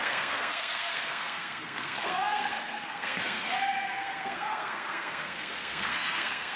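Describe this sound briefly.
Ice hockey game in an indoor rink: a steady wash of skates and play on the ice.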